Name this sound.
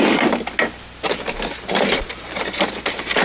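wood knocks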